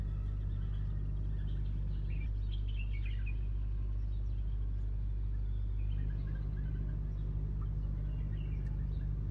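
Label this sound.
machine hum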